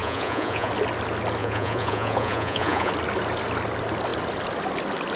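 Steady rush and gurgle of a shallow river's current flowing past a wading angler. A low steady hum runs underneath and stops about four seconds in.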